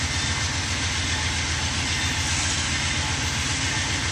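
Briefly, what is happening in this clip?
GE C40-9W (Dash-9) diesel locomotive with a 16-cylinder engine, under load as it climbs a grade of over 2%. A steady low throbbing grows louder as the locomotive approaches.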